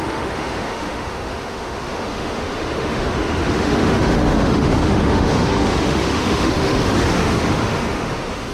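Ocean surf breaking and washing over shoreline rocks, a steady rush that swells to its loudest about four seconds in and eases near the end.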